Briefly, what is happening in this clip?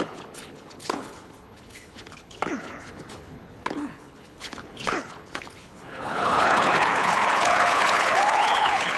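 A tennis rally.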